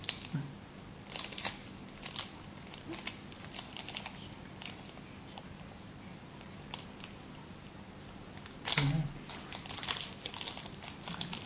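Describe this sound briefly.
Plastic trading card pack wrapper being torn open and crinkled in the hands: scattered short crackles.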